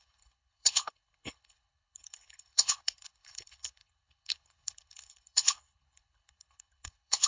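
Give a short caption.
Scissors cutting and puncturing a stiff plastic blister pack: scattered crinkling and crackling of the plastic.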